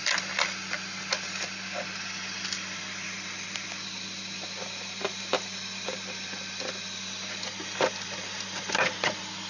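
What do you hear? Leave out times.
Scattered clicks and knocks of hands handling a hard plastic RC car body shell close to the microphone, over a steady low hum.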